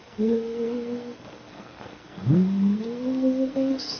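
Solo female voice singing wordless notes with no accompaniment, as an isolated vocal track. There is a short held note about half a second in, then a note that scoops up from low about two and a half seconds in and is held.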